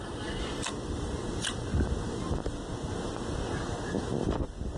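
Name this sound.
slime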